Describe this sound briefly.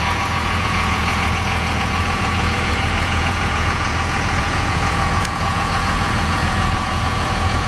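Cummins 5.9 L inline-six diesel engine of a 2001 Dodge Ram 2500 pickup idling steadily.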